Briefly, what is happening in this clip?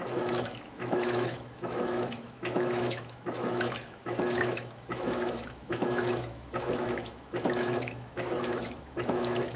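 Electrolux Silent Control 12 kg top-loading washing machine agitating a full load of bedding and towels at high water level.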